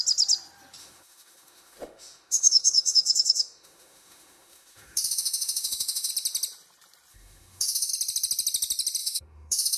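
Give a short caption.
Cililin and sogon songbirds in a training recording.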